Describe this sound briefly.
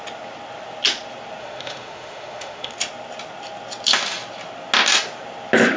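Needle-nose pliers clicking and scraping inside a small plastic thermistor housing while pulling out a cracked ceramic thermistor disc, with its small fragments clinking onto the hard bench.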